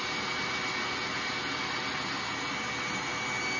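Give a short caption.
Loud, steady whir of an electric motor and fan.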